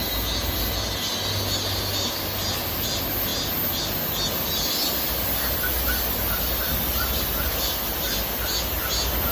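Steady rush of flowing river water, with a few faint bird chirps in the second half.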